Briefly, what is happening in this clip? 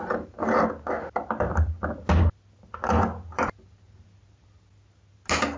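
Hands bending and fitting a stiff blue neutral wire inside a plastic distribution board: handling rustle and scattered clicks and knocks of wire against plastic, with a few sharper knocks spread through.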